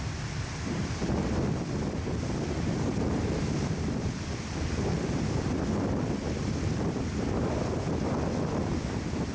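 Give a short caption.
Double-stack intermodal container cars rolling past over a bridge, a steady low rumble, mixed with gusty wind buffeting the microphone.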